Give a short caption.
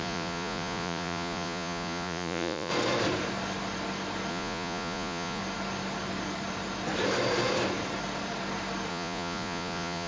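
Salami slicing line with conveyor belts running with a steady machine hum and a constant low tone.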